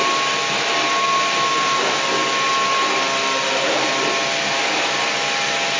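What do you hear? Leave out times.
Steady whirring of a motor-driven machine, with a whine that slowly drifts in pitch.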